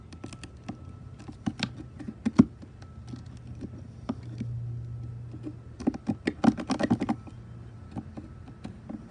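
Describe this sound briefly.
Kitchen knife chipping and scraping waste wood out of a sawn groove in a board: irregular sharp clicks and scrapes.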